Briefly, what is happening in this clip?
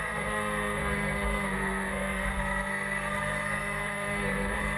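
Honda CBR 600 F Sport's inline-four engine at track pace, its pitch rising again and again through the gears and falling on downshifts.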